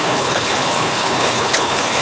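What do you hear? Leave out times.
Tanned coyote hide being drawn back and forth over a blade-edged breaking stake to soften it: a few short ticks and scrapes over a steady hiss.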